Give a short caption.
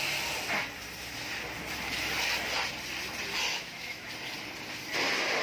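Water spraying from a fire hose: a loud hiss that surges and falls away several times.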